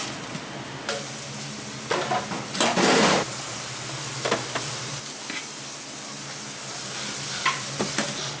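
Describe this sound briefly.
Clear plastic and stainless-steel food containers being handled and set down in a prep counter: a rustle of plastic wrap early on.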